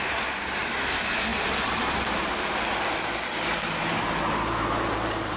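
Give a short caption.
Road traffic passing close.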